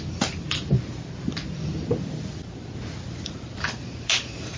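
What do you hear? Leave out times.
Posca paint marker's tip tapping and scratching on a plastic outlet cover while colouring in an area.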